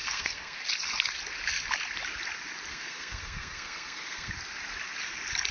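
Shallow water running along a trail, steady and rushing, with boots stepping and splashing through it and a few low thumps.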